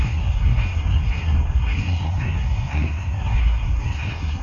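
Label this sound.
thunder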